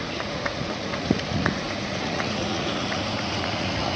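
Steady low outdoor noise of classic V8 Mercury Cougars rolling slowly past at parade pace, with a few faint short clicks scattered through it.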